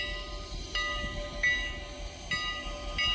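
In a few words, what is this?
locomotive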